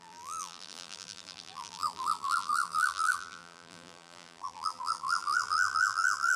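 Asian koel (koyal) calling: a single rising-and-falling note about half a second in, then two fast runs of repeated rising notes, each lasting about two seconds.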